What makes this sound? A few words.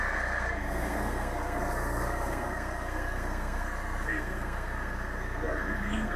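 crane engine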